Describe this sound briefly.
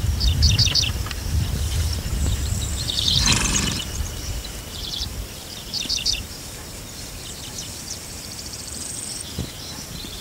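Outdoor pasture ambience.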